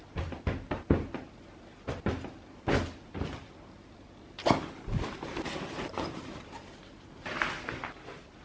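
Clothes and a fabric duffel bag being handled during packing: a string of irregular soft knocks and thumps, with a rustle of fabric near the end.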